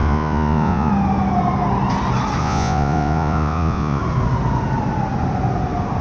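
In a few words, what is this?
fire siren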